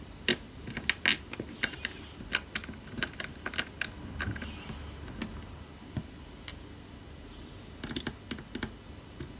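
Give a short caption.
Small screwdriver working at the screws of a Packard Bell Dot S netbook's chassis: faint, irregular clicks and scratches of the tip on screw heads and plastic.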